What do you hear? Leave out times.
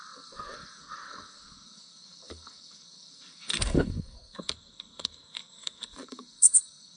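Outdoor feeder ambience: a steady high insect chorus.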